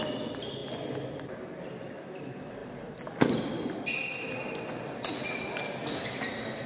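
Table tennis rally: the ball clicking off the bats and bouncing on the table, a string of sharp knocks with short ringing pings, the loudest about halfway through and coming quicker after it.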